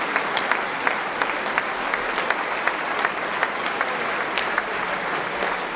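A large audience applauding steadily, with many individual hand claps standing out.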